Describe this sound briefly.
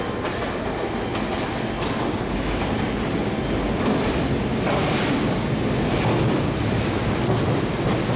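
Sotetsu new 7000 series electric train pulling into the station and slowing to a stop. Its wheels clatter over the points and rail joints, with some wheel squeal, in a steady rumble that lasts the whole time.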